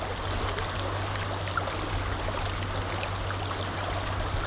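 Shallow river flowing over rocks: a steady wash of running water with small scattered gurgles.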